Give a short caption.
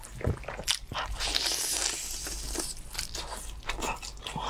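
A person eating braised pork knuckle close to a clip-on microphone: many wet bites, chewing and lip smacks, with the meat and skin being torn apart by hand.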